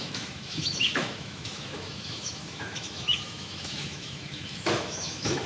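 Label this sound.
birds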